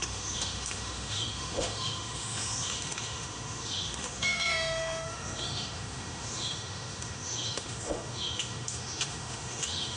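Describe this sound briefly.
Pileated woodpecker chiselling out a nest cavity in a tree trunk: irregular knocks of its bill on the wood with short scratchy tearing sounds as chips come away.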